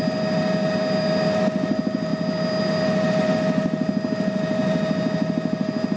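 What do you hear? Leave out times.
Steady engine and rotor or propeller noise heard inside the cabin of a small aircraft in flight: an unbroken whine over a low rumble, with no change in pitch or level.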